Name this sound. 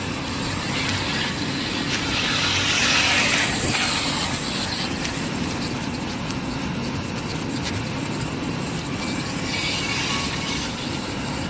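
road noise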